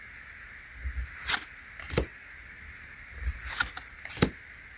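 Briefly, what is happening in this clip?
Pokémon trading cards being flipped through by hand, one card slid off the front of the stack and tucked behind the others.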